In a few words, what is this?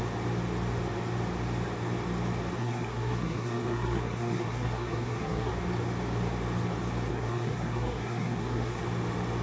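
cat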